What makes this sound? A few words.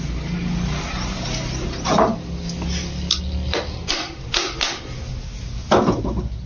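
screwdriver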